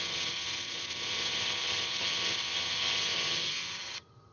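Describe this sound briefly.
AC TIG welding arc from a Miller Dynasty 210 on aluminum pipe.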